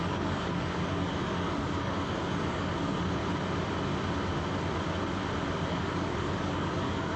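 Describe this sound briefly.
Steady low drone of a ship's engine running, with an even rushing noise over it.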